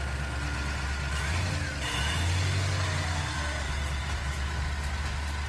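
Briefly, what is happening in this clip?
1988 Mustang GT's 5.0 L (302) small-block Ford V8, with a Trick Flow cam, long-tube headers and Mac mufflers, idling on Holley Terminator X fuel injection.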